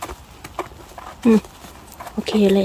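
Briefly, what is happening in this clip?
Small knife scraping and trimming the base of a porcini mushroom stem.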